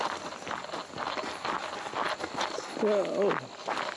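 Footsteps crunching on a gravel trail scattered with dry leaves, at a walking pace. A short vocal sound, a voice or laugh, comes about three seconds in.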